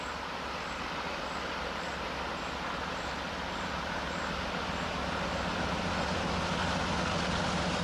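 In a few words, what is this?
freight train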